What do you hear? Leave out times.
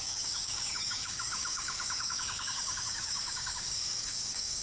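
Insects droning steadily at a high pitch.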